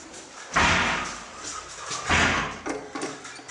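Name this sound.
bang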